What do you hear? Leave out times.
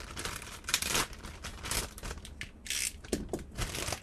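Clear plastic packaging bag crinkling and tearing as it is pulled open by hand, in irregular bursts.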